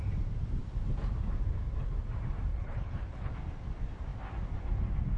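Wind buffeting the camera microphone in a steady low rumble.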